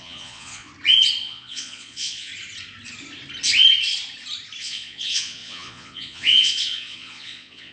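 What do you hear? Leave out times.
Budgerigars chirping.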